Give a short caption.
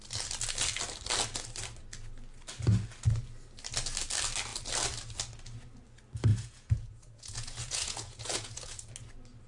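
Trading-card pack wrappers crinkling and tearing in repeated bursts as packs are ripped open and handled.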